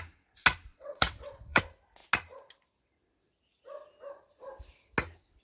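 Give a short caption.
Sharp, irregular strikes of a hand axe chopping and trimming a wooden stick, with a few heavier thuds.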